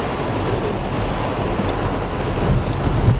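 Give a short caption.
Heavy rain drumming on a car's roof and windscreen, heard from inside the cabin, over the low rumble of the car driving through mud and running water.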